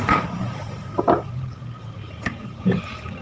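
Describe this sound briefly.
Kitchen knife slicing spring onion and garlic on a wooden cutting board.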